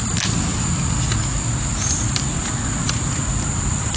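Outdoor ambience: a steady high-pitched drone of insects over a low rumble, with one sharp click about half a second in and a few faint ticks after it.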